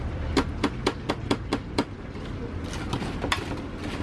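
Metal tongs tapping crisp battered fried pieces in a stainless-steel tray: a quick run of sharp taps, about four a second, then a few scattered clicks about three seconds in as pieces are shifted. The crackly taps show how very crispy the fresh-fried coating is.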